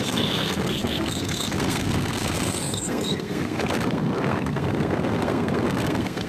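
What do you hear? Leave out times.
Motorcycle being ridden, its engine and road noise buried under heavy wind buffeting on the microphone.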